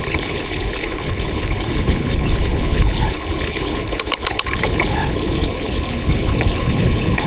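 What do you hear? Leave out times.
Wind rushing over the microphone and road noise from a bicycle rolling on asphalt.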